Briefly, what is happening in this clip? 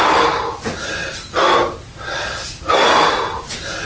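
A man breathing hard and in rhythm during kettlebell snatches.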